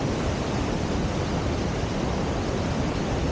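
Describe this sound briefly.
Mountain creek rushing through a narrow rock gorge over small waterfalls: a loud, steady noise of white water that never lets up.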